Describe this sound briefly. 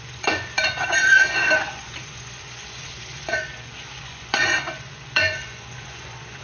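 Metal ladle scraping and clinking against a metal pot while stirring brinjal (eggplant) slices as they fry, a light sizzle underneath. The clinks come irregularly, each with a short ringing note from the pot.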